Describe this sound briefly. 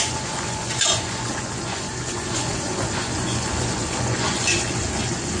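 A pot of chicken soup boiling with a steady bubbling hiss while a metal ladle stirs it. Several sharp clinks of the ladle against the metal pot.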